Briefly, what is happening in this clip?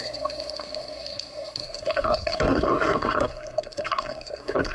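Underwater sound picked up by a camera in its housing on a spearfisher's speargun dive.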